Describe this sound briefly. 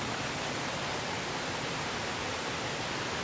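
Small forest stream running steadily over rock cascades, an even rushing of water.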